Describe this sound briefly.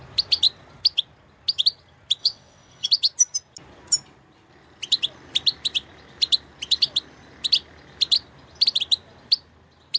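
European goldfinch singing.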